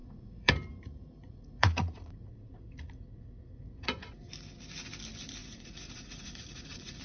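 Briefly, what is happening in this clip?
Rustling and tearing of seasoning packets being opened and emptied over kimchi in a saucepan.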